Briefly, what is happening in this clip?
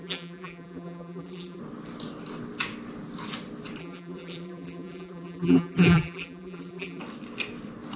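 A man chewing mouthfuls of a triple bacon cheeseburger, with many small soft mouth clicks and crunches.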